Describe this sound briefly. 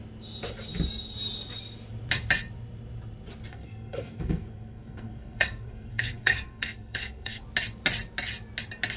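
Metal icing spatula clicking and scraping while whipped cream is spread on a cake on a turntable: scattered sharp clicks with a few short squeaks.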